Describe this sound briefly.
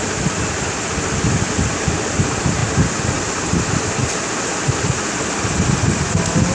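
Steady background hiss, even throughout, with irregular low rumbles beneath it.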